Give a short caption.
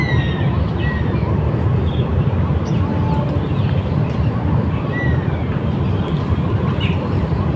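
Wild birds chirping and calling now and then, short sharp notes and a few falling chirps, over a steady low rumble.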